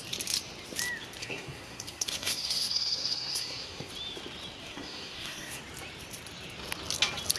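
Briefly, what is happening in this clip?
Birds chirping now and then, over crisp clicks, snaps and rustles of hand work with a knife on onions and fresh herbs.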